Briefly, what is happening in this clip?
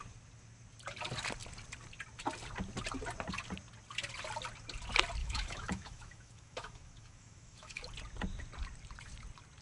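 Water lapping and dripping against the side of a wooden boat, in irregular small splashes and trickles.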